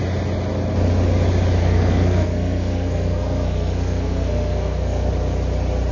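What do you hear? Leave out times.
Drilling rig machinery running with a steady low drone while the shale shakers vibrate and drilling mud pours across their screens.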